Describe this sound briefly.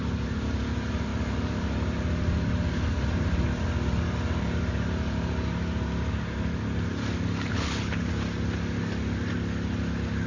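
Motorboat engine running steadily at cruising speed, a constant low drone with a hiss of water and wind over it.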